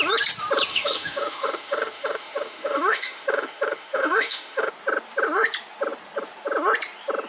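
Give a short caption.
Kalij pheasants clucking.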